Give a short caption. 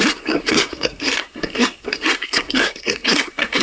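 Close-miked crunching and chewing of crispy honey-glazed fried chicken.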